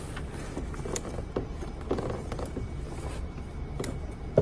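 Light clicks and knocks of a ratchet and oil filter wrench being worked onto the oil filter housing cap, with one sharper knock near the end.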